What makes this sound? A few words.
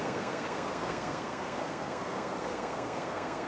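noise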